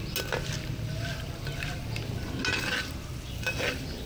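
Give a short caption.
Metal spatula stirring almonds and coconut flakes frying in ghee in a metal pan, scraping along the bottom with a few sharp clinks against the pan and a faint sizzle underneath.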